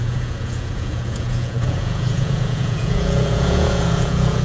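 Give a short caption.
Petrol being pumped from a fuel dispenser nozzle into a motorcycle's tank.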